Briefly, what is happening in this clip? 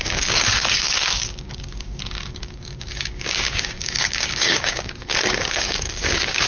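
Foil Donruss Optic basketball card packs being torn open and their wrappers crinkled, with the cards handled in between.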